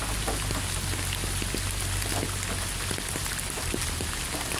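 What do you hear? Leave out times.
Steady rain falling, with many scattered individual drop impacts and drips heard over an even hiss.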